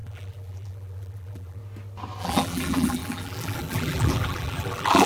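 Toilet flushing: the rush of water starts about two seconds in and grows louder near the end. Before it, only a faint steady hum.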